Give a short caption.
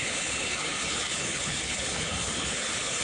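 Steady jet roar of Concorde's four Rolls-Royce Olympus turbojets in flight, with a faint high whine over it.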